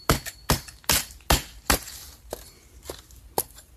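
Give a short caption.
Small hatchet chopping through a thin branch.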